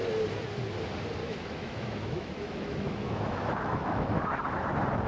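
On board a moving jeep: the engine and tyres make a steady rumble, and wind blows across the microphone. The noise grows rougher and louder about halfway through.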